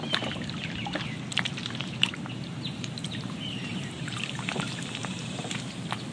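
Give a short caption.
Runner ducklings splashing and dabbling in a water tub, with many small splashes and ticks and short high peeps scattered throughout.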